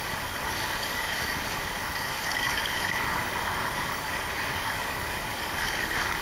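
Steady wind and rough, choppy sea water washing around a small boat, with a faint steady hum underneath.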